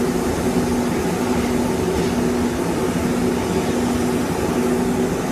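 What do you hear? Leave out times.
Paint spray booth air handling running steadily: a constant hum under an even rush of air, with a gravity-feed spray gun's compressed air in use.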